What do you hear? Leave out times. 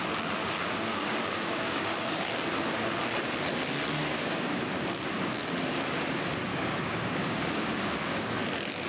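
A pack of motocross dirt bikes racing together around an arenacross track, their engines running hard in a continuous dense buzz.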